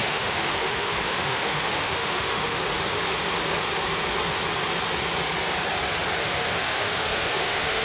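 Steady rushing of flowing water, an even noise that holds the same level throughout.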